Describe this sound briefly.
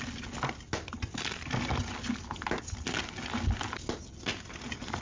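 Dyed, glitter-coated blocks of reformed gym chalk crushed, crumbled and snapped apart by hand: a dense, continuous run of crisp crunching with many sharp little cracks.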